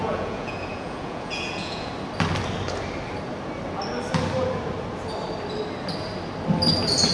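A basketball bouncing a few separate times on a hardwood court, with sneakers squeaking and players' voices in a large hall. Near the end the squeaks and scuffling get busier and louder as players go for the rebound.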